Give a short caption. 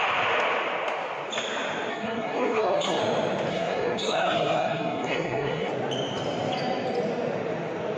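Badminton doubles rally: sharp racket strikes on the shuttlecock and short high squeaks of shoes on the court floor.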